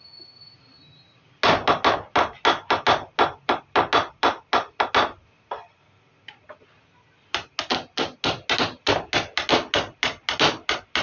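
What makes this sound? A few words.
plastic toy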